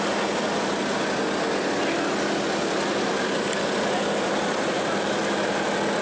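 A steady mechanical drone of engines running, holding one pitch without any revving.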